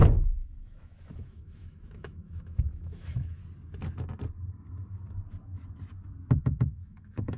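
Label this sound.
car door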